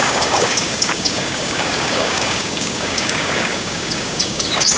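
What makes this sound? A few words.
birds and insects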